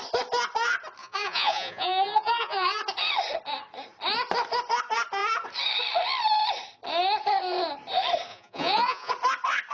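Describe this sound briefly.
A baby laughing hard and high-pitched, in repeated fits broken by short pauses for breath.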